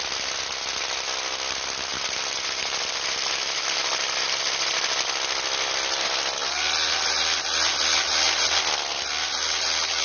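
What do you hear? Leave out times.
DeWalt SDS rotary hammer drill hammering a hole into a rendered masonry wall for a drop-in anchor.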